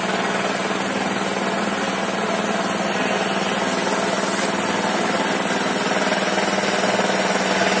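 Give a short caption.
A small river boat's engine running steadily, growing gradually louder as the boat approaches.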